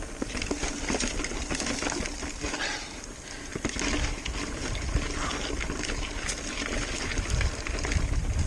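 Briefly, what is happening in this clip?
Mountain bike running over a rocky dirt trail.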